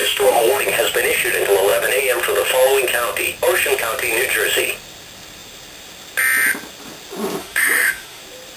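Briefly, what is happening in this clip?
A voice reading a National Weather Service weather radio broadcast, heard through a small radio speaker with a thin, narrow sound.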